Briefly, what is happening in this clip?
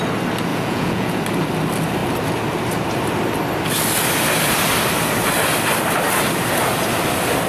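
A fire engine's pump engine runs with a steady low drone.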